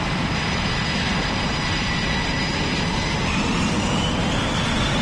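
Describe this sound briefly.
F/A-18 Super Hornet jet engines running at taxi power: a steady jet rumble and hiss.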